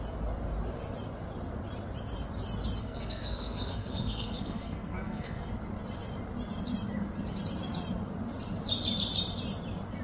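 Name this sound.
bird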